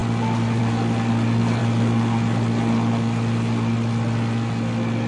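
A steady low droning hum under an even hiss, with a few faint short tones.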